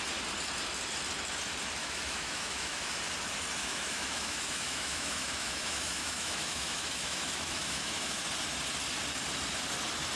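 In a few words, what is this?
freight train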